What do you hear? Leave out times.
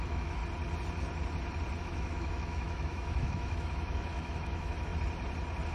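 A moored vessel's engines idling: a steady low drone with a faint constant whine above it.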